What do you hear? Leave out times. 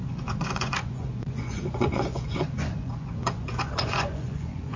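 A twist drill bit turned by hand in a small hole in a fine-silver spoon handle, giving faint, irregular scraping and clicking as it cuts the metal. A low steady hum lies underneath.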